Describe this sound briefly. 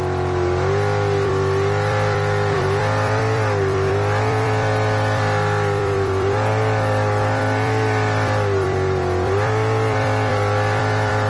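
V8 jet sprint boat engine at high revs, its pitch rising and falling repeatedly as the throttle is worked through the turns.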